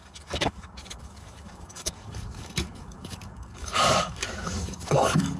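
Sharp metal clicks and clinks as a shifter cable end and its retaining clip are worked onto the transmission shift linkage by hand, with a few strained breaths in the second half.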